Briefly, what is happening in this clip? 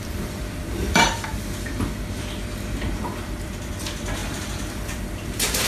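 Silicone spatula scraping a small stainless steel saucepan, emptying it into a pot of mashed potato, with light clatter of cookware.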